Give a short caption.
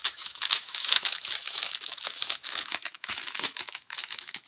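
A packaged set of paper prints crinkling and crackling as it is handled and pulled at.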